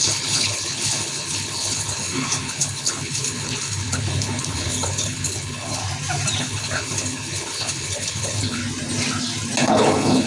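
Soaked rice being tipped and scraped by hand from a glass bowl into a large metal pot of boiling dal, over a steady low bubbling. Near the end a spoon strikes the metal pot twice with sharp clanks as the rice is stirred in.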